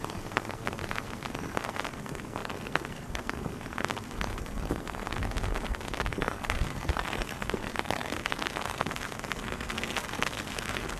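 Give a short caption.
Steady rain falling on wet cobblestone streets, a dense hiss speckled with the ticks of single drops.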